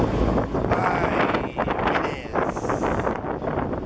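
Wind buffeting the microphone on a moving boat, over a steady low rumble from the boat. A brief high hiss comes a little before three seconds in.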